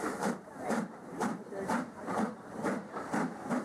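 Steam locomotive working hard as it hauls its train, with exhaust beats at about two a second over a continuous hiss of steam.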